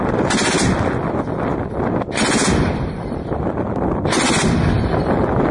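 ZU-23-2 twin 23 mm anti-aircraft autocannon firing in rapid bursts. The three loudest bursts come about two seconds apart, with the reports running on between them.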